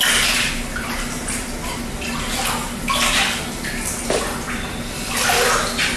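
Pool water sloshing and splashing in irregular swishes as arms sweep through it during an aquatic exercise, over a steady low hum.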